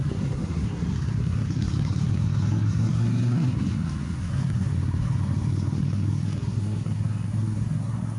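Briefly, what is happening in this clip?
A John Deere C670i HillMaster combine harvester running while it harvests wheat.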